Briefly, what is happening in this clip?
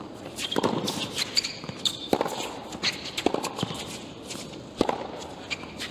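Tennis ball struck back and forth by rackets in a long baseline rally on a hard court.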